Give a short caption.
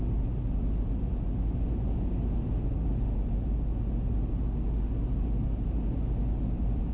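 A car driving at highway speed: a steady low rumble of tyres on the road and the running engine, with no change in pace.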